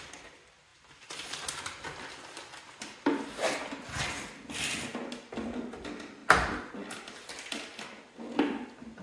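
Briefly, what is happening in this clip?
Irregular knocks, clicks and scraping of hand work on a side-by-side's fender flares, parts and tools being handled and fitted.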